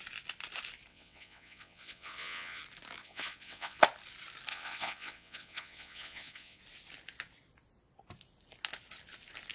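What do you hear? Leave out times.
Plastic wrapping on a small product box being cut with a cutter and torn off.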